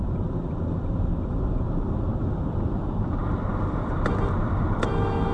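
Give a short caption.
Road vehicle driving, a dense steady rumble of engine and road noise.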